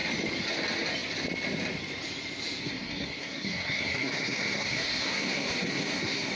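Crawler bulldozer working, its diesel engine running with irregular clanking from the tracks, over a steady high whine.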